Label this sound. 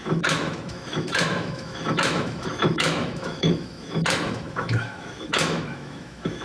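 tapping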